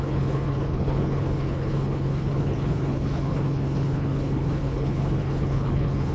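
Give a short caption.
Helicopter engine and rotor running steadily: a constant loud drone with a steady low hum.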